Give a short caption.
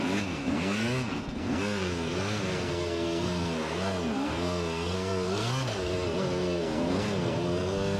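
Enduro dirt bike engine running hard, its pitch rising and falling again and again as the throttle is opened and closed, with a few stretches of steadier running in between.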